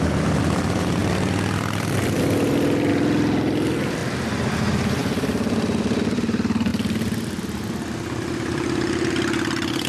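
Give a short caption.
A column of motorcycles, cruisers and sport bikes, riding past one after another. Their engines swell and fade in waves as each group goes by, with the engine notes rising and falling in pitch.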